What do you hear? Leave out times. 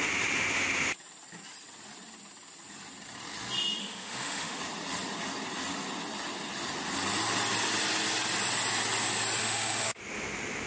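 A truck and cars driving down a steel ramp into a ferry's vehicle deck, engines running over a loud, steady mechanical din.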